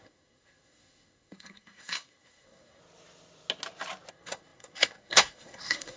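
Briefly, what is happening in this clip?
Amiga 1200 floppy drive working.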